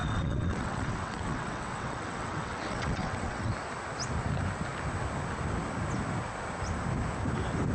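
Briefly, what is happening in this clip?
Wind buffeting an outdoor camera microphone.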